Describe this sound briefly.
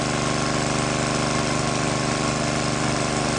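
Motor-driven water pump running steadily, sucking water out of the pool through its hose.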